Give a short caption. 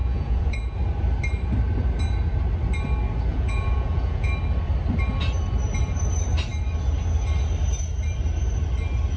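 Vintage diesel locomotives running, a heavy low rumble throughout.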